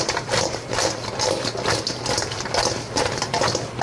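Sauced fried chicken wings tossed in a stainless steel mixing bowl, knocking and slapping wetly against the metal about twice a second.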